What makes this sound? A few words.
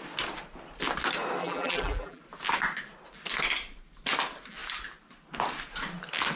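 footsteps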